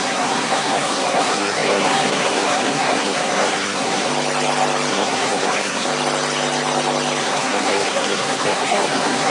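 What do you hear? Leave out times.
Steady electrical hum with a stack of evenly spaced overtones, over a faint hiss of room noise.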